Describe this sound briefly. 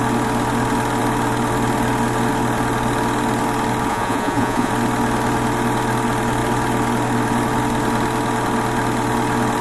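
Steady, unchanging hum and whir of a Super 8 film projector's motor and fan running, picked up by the camcorder that filmed the projection.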